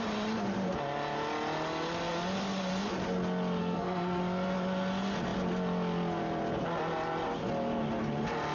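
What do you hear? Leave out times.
Fiat Coupé Turbo race car's engine driven hard, heard from inside the stripped-out cabin: the revs climb and drop again and again as the driver accelerates, brakes and shifts between the slalom gates.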